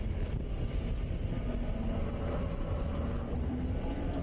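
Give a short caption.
BMW engine running hard under load, heard from inside the cabin on a track lap, over heavy road and wind noise.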